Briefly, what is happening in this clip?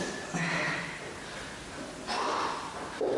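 A man breathing hard and forcefully from the exertion of doing sit-up crunches.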